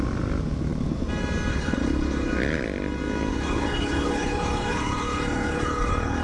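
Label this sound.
vehicle horn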